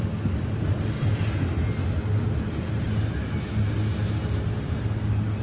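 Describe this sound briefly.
Intermodal freight train of double-stack container and trailer cars rolling past at trackside: a steady low rumble of wheels on rail.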